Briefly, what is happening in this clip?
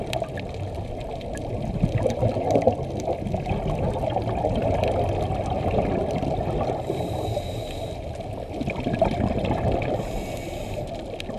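Scuba breathing heard underwater.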